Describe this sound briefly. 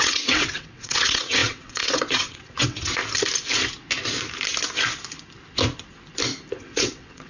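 Slime worked by hand, pressed, squeezed and stretched, giving wet crackling clicks and pops.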